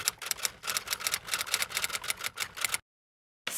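Typewriter-style keystroke clicks in a quick, even run of about eight a second, lasting nearly three seconds and stopping abruptly.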